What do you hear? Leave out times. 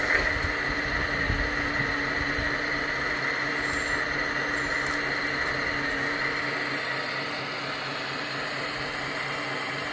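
1/14-scale RC hydraulic Volvo excavator working: a steady whine from its hydraulic pump and drive motors.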